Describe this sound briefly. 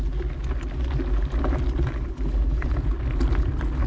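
Mountain bike in motion on a dirt trail: a steady low rumble of wind buffeting the microphone, with tyre noise and many small clicks and rattles from the bike.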